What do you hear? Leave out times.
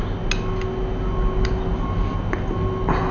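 A few faint, scattered ticks and clicks of a small precision screwdriver working tiny screws out of a plastic lens barrel, over a steady low hum.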